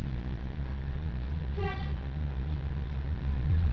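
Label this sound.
diesel train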